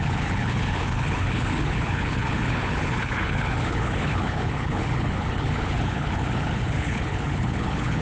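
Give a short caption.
Steady, continuous drone of heavy diesel road-construction machinery: asphalt pavers and the dump truck feeding them running together.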